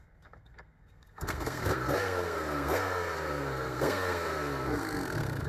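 1989 Kawasaki KDX200's two-stroke single-cylinder engine starting from cold: it fires about a second in, is blipped three times with the revs falling back after each, and cuts out near the end. The rider puts the stall down to the fuel: the tap turned off and the tank low.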